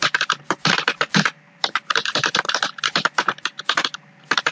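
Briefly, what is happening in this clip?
Typing on a computer keyboard in two runs of rapid keystrokes.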